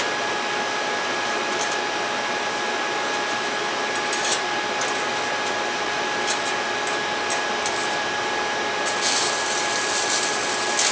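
Stick-welding arc from a 1/16-inch rod at 35 amps on thin exhaust pipe: a few short crackles as the rod is struck, then about two seconds of dense, steady arc crackle near the end as a tack is laid.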